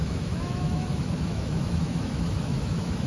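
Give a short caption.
Steady rushing noise, heaviest in the low end.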